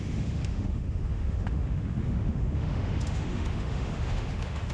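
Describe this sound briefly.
Mountain bike rolling down a dirt trail, with wind noise on the microphone and the tyres and bike rattling.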